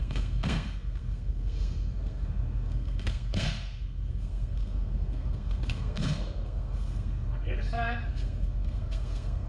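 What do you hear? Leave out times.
Round kicks landing on Thai pads held by a partner.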